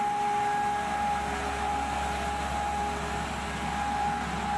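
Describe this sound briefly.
Running foundry machinery: a steady drone with a constant high-pitched whine over a deep hum.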